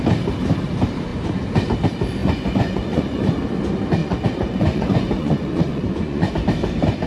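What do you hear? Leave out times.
Loco-hauled passenger coaches of a departing train rolling past close by, their wheels clattering in repeated clusters over rail joints.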